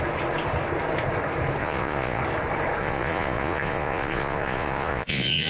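Cream cooking down into ghee in a steel kadhai: a steady sizzle with small crackles as the butterfat froths near the end of cooking. It cuts off abruptly about five seconds in.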